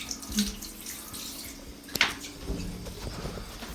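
Water from a handheld shower sprayer running and dripping onto a tiled shower floor, with a sharp knock a little after two seconds in.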